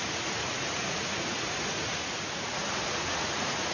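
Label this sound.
waterfall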